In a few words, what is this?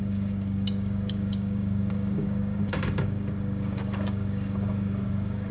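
power tool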